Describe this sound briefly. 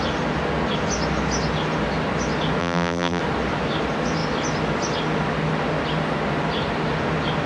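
Sparrows chirping.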